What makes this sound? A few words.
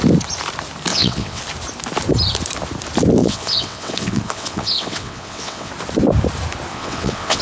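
footsteps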